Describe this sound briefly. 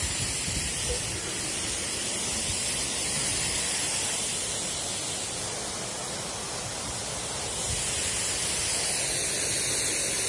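Water rushing steadily over a small stepped stone weir in a fast-flowing river.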